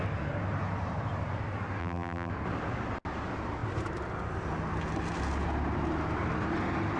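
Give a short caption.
Steady road traffic noise from cars passing on a nearby road.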